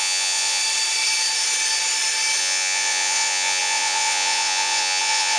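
Steady whine of running machinery: a constant high tone with fainter higher tones over an even hiss, unchanging throughout.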